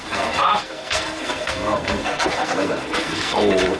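Indistinct chatter of several people talking in a small, crowded room, with a few light clicks among the voices.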